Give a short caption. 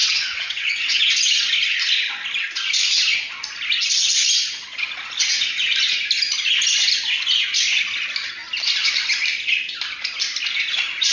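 A flock of budgerigars chattering, with continuous overlapping chirps and squawks.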